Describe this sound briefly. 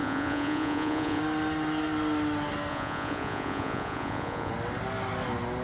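Diesel train engine under power.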